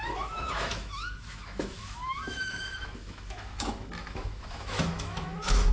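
A run of clicks and knocks mixed with short, high rising squeaks, ending in a loud thump about five and a half seconds in.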